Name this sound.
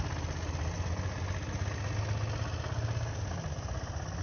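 scooter engine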